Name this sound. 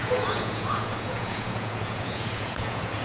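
goat breathing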